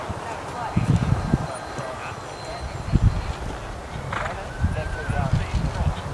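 Dull hoofbeats of a horse trotting on turf, with a horse whinnying, a wavering call that starts near the end.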